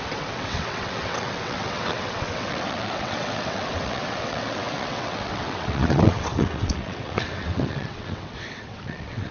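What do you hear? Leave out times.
Steady rush of a rocky mountain river running over rapids.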